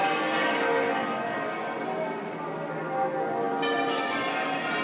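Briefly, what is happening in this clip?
The twelve bells of St Paul's Cathedral, cast by Taylor of Loughborough in 1878 with a tenor of about 62 cwt in B flat, change ringing half-muffled.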